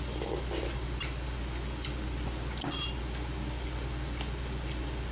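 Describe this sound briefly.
Metal spoon clinking and scraping against a ceramic bowl while eating, scattered light clinks over a steady low hum.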